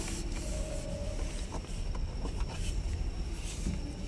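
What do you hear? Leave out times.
Hard plastic clicks and faint handling noises from a car dashboard air vent unit with an LED cable as it is worked into its dashboard opening.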